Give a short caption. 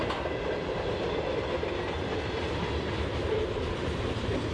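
Freight cars of a manifest train rolling past on steel wheels: a steady, loud rumble and clatter of wheels on the rails.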